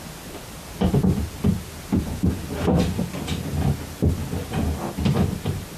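Light, irregular knocks and clinks of a black metal wire basket being handled and positioned against the wall, a dozen or so after about a second of quiet, the loudest about three seconds in.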